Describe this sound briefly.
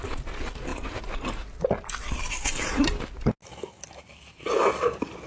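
Frozen white ice being bitten and chewed close to the microphone.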